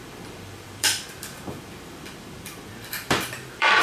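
Scattered sharp clicks of a screwdriver tip picking at the thin edge of an oyster shell to make small holes. Two louder clacks come near the end.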